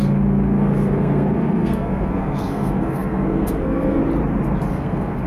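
Steady low background rumble and hum, with a few faint, brief clicks.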